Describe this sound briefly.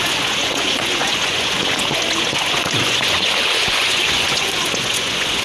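Heavy typhoon rain falling steadily.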